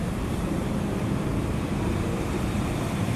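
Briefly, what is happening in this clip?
Motorcycle engines running as the bikes ride through street flood water, with water splashing and a steady wash of traffic noise.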